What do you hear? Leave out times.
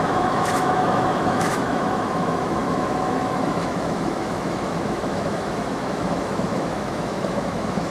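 An Orient Express passenger train hauled by two Trenitalia electric locomotives passing, with a steady rolling rumble of wheels on rail.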